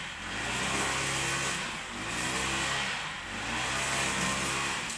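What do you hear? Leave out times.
Brush cutter's small petrol engine running while cutting grass.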